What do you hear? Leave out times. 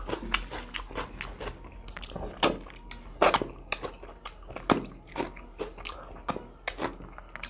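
Close-up eating sounds: a man chewing and crunching mouthfuls of rice, curry and fresh cucumber, with a dense run of small, sharp crunches and wet mouth clicks.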